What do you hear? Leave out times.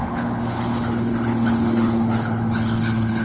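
Wild turkey toms gobbling and calling.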